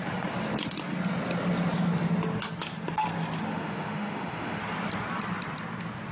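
Sharp clicks and light taps from a crushed aluminium drink can being handled and set down, a few spread through the first half and a quick run of small ticks later on, over a steady low hum.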